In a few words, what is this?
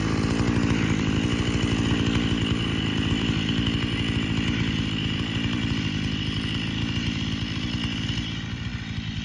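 chainsaw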